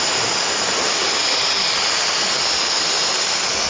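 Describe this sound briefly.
CNC router spindle running at speed while its small carving bit cuts into a wood panel: a steady high whine over a continuous hiss.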